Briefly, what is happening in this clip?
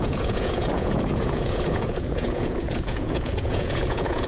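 Steady rushing wind buffeting the microphone and rumble from a mountain bike rolling fast down a dirt singletrack, with tyres on loose dirt and the bike's rattle mixed in.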